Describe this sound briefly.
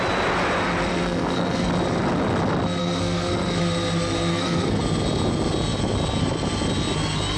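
Octocopter's electric motors and propellers whining steadily, their pitch wavering up and down with throttle changes.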